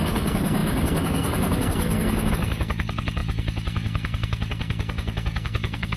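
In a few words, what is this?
helicopter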